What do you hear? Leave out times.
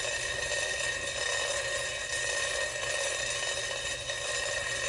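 Many metal sewing-machine bobbins rattling and chattering together in a vibrating metal pan, over a steady machine buzz.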